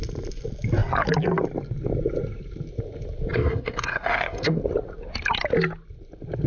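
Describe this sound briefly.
Underwater sound heard through a camera's waterproof housing: a low muffled rumble with repeated dull knocks.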